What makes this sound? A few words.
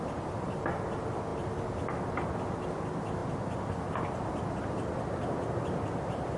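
traffic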